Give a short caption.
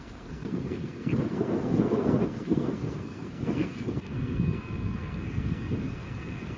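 Outdoor ambience with gusts of wind rumbling on the microphone.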